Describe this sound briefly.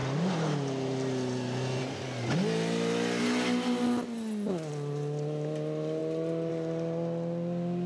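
Rally car driven hard on a gravel stage, its engine held at high revs as it approaches and passes.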